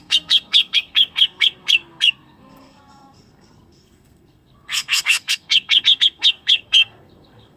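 Cucak jenggot (grey-cheeked bulbul) giving its harsh, rapid 'mbeset' call: a quick run of sharp notes, each dropping in pitch, about five a second. A second run comes after a pause of about two and a half seconds.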